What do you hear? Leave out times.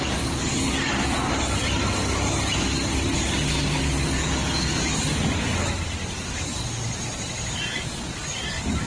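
Outdoor background noise.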